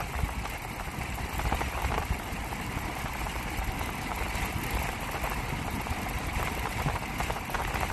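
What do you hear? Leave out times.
Steady engine and road noise of a car, heard from inside the moving vehicle.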